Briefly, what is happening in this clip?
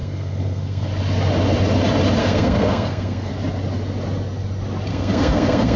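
Small ocean waves washing ashore.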